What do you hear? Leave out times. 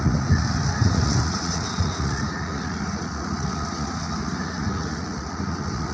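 Diesel engine of a heavy earthmoving machine trimming coal cargo.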